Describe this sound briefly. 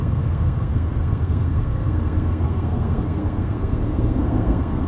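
Steady low rumble of wind buffeting the microphone.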